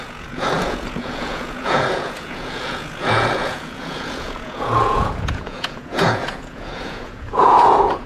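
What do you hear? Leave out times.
Mountain bike rolling fast down a dirt singletrack: tyre noise on the dirt with frequent knocks and rattles of the chain and frame over bumps, and a few short vocal sounds from the rider.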